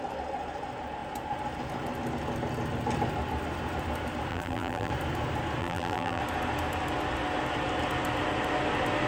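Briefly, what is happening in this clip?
Metal lathe spinning a tie rod ball stud, with a pulsing high-pitched squeal from the tool pressed against the ball.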